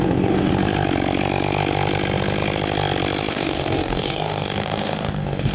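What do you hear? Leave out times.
Husqvarna 562 XP two-stroke chainsaw revving up and down in three short bursts during a felling cut, each burst with two quick rises and falls in pitch.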